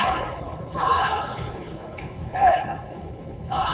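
Short bursts of a person's voice, with one faint tap about halfway through.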